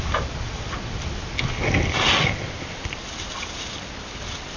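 Wind noise on the microphone, with a few light clicks and a short rush of noise about two seconds in.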